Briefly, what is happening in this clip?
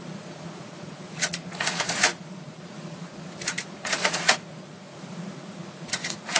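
Metal needles of a Brother KH710 knitting machine clicking and clattering as they are pushed back and forth along the needle bed by hand, testing that they slide freely.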